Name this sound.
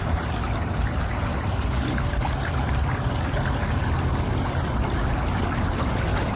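stream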